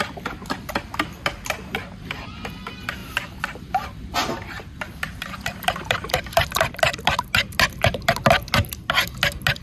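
Metal spoon beating a mixture in a bowl, clicking against the bowl's side in quick strokes. The strokes are sparse at first, then from about halfway come faster and louder, about four or five a second.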